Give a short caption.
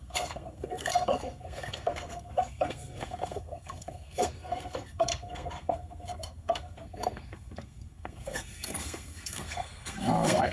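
Scattered light clicks and taps from hands adjusting the depth stop on a DeWalt sliding miter saw, over a faint steady hum.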